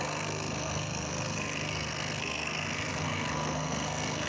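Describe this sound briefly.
Scroll saw running steadily, its blade reciprocating rapidly as it cuts tight curves in a wooden board.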